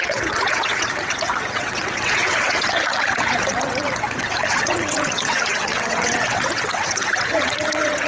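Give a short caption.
Steady moving and trickling of shallow river water, with faint voices now and then.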